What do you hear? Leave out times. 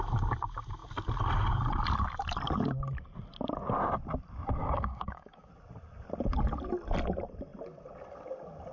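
Water splashing and sloshing around the camera as it goes in at the surface.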